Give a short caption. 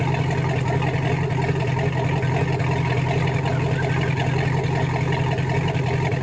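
Suzuki 150 outboard motor idling steadily, pushing a center-console boat slowly through the water as a low, even hum.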